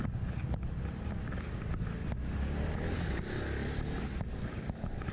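Motorcycle passing close by on a narrow street, its engine and tyre noise swelling about two to three seconds in, over a steady low wind rumble on the action-camera microphone.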